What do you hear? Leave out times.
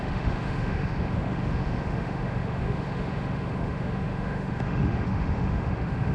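Steady low engine drone with an even rumble of background noise and a faint hum, with no distinct events.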